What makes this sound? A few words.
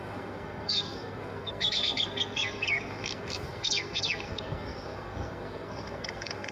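bird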